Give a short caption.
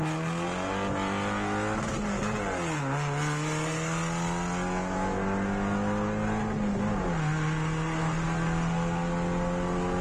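Car engine under hard acceleration, heard from inside the cabin: the pitch climbs, drops back at three upshifts.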